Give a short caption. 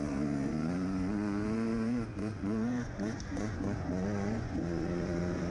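Dirt bike engine ridden along a trail, revving up and down as the rider works the throttle and gears, its pitch rising and falling again and again.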